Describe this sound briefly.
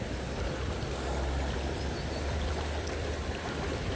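Flowing river water, a steady rushing.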